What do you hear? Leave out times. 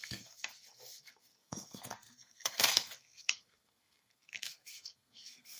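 A4 paper being folded up against the edge of a plastic ruler: irregular paper rustles and creasing noises with small clicks and taps of the ruler on the tabletop.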